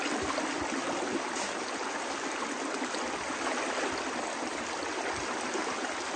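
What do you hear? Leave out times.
Creek water flowing steadily through a narrow, fast-moving stretch, with no breaks or changes.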